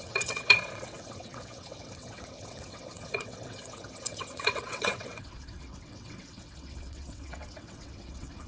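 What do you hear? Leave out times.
Metal ladle clinking and scraping against a glass jar as thick eggplant-and-tomato stew is spooned in, with soft wet sounds of the sauce.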